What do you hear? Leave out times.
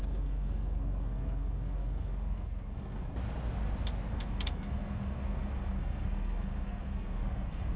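Mercedes-Benz truck's diesel engine and tyres rumbling steadily while driving, heard from inside the cab.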